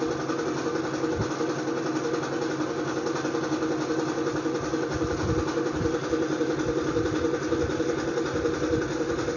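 Steady hum of city traffic and engines below a high-rise, with a few brief low rumbles about halfway through and near the end.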